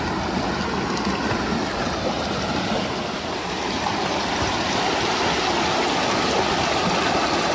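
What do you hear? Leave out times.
A creek running high after heavy rain, rushing steadily over granite rocks.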